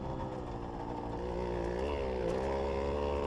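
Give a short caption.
Jawa 555 moped's small two-stroke single-cylinder engine running while the bike is ridden.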